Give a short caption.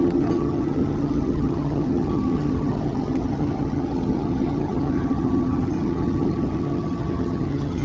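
Steady mechanical hum of the yacht's onboard machinery: a low rumble with a steady droning tone and a fainter, higher whine above it.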